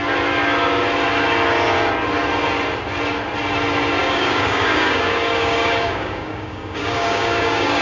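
Diesel freight locomotive's air horn sounding a chord of several tones in long blasts with short breaks between them, as the train approaches out of sight.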